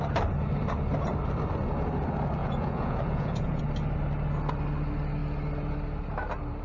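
Tow truck engine running steadily, with a few sharp clicks and knocks over the top.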